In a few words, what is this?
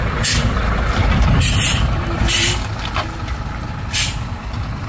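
truck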